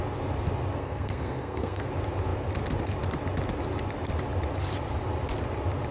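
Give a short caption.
Typing on a computer keyboard: irregular runs of keystroke clicks over a steady low hum.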